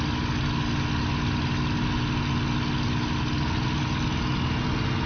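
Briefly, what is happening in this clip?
P-51D Mustang's Packard Merlin V-12 engine running steadily in cruise flight, heard from inside the cockpit with a constant rush of air.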